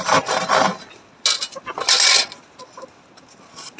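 A hand saw rasps through a small log in a few last strokes, stopping about a second in. Then come two short, sharp metallic clatters about a second and a half and two seconds in, as the saw blade is put down on concrete.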